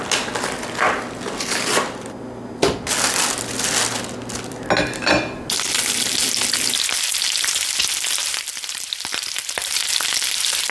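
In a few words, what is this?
frying pan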